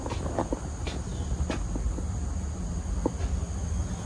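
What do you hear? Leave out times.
Steady high-pitched drone of insects from the surrounding vegetation.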